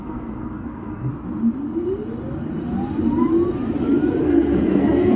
Soundscapes > Urban
final tram 34
tram, hervanta